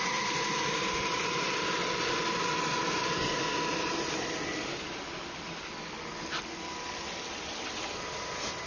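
Micro-hydro turbine and generator running: a steady rushing noise with a steady high whine, the rush easing off about four and a half seconds in. A couple of faint clicks near the end.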